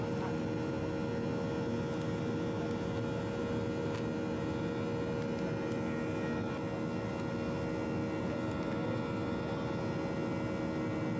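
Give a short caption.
Jet airliner cabin noise during the climb after takeoff: a steady engine and airflow roar with a few steady humming tones.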